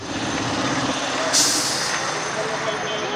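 Steady outdoor street noise with a short, sharp hiss about one and a half seconds in, and faint voices in the background.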